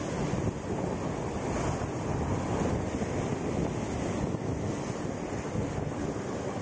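Sea surf washing ashore, with strong wind buffeting the microphone: a steady, dense rushing noise.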